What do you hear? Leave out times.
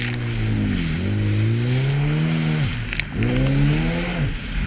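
Personal watercraft engine revving up and down over and over as the craft rides across waves, with a hiss of spray and several sharp splashes as the hull hits the water.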